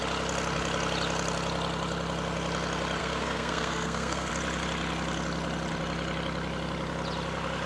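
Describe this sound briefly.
Beechcraft A36 Bonanza's six-cylinder piston engine and propeller running steadily at taxi power.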